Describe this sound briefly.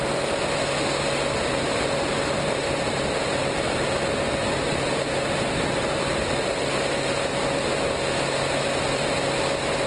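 Electric motor and propeller of an RC airplane running steadily, heard from a camera mounted on the plane: one steady whine over a broad rush of air noise.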